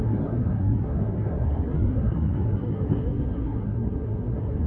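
Steady running rumble of an H5 series Shinkansen travelling at speed, heard inside the passenger cabin.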